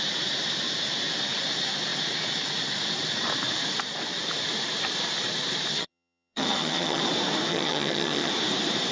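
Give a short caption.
Steady, high-pitched drone of cicadas, with no break in its pitch.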